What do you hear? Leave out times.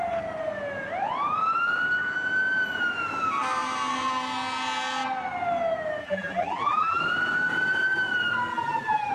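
Fire engine's siren on a slow wail: the pitch climbs quickly.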